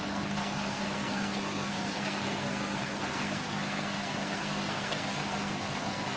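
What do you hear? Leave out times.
Marine aquarium's water circulation running: a steady wash of moving water with a low, steady hum from the pump.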